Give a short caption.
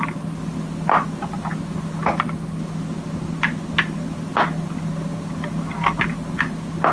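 Wooden Japanese yosegi marquetry puzzle box being worked by hand: its sliding panels knock and click into place in irregular sharp wooden clicks, with a few brief soft scrapes as panels slide.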